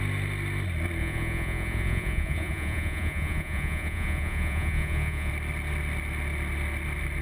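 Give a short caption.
Motorcycle engine running at road speed, heard from on the bike with steady wind rush.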